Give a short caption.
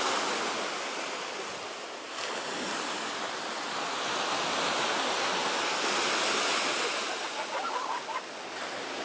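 Baltic Sea surf.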